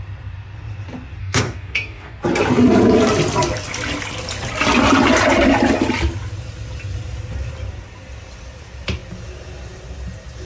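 Two-piece toilet flushing: a click, then water rushing through into the bowl for about three and a half seconds in two surges, the second the loudest, fading to a low hiss. It is the first flush after the tank was refitted on a new tank-to-bowl gasket.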